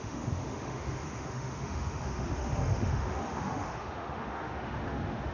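Wind buffeting the microphone over a steady, distant rumble of jet aircraft at the airport.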